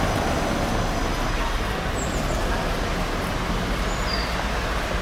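Steady street ambience of distant road traffic, a low rumble, with a few faint short bird chirps about two and four seconds in.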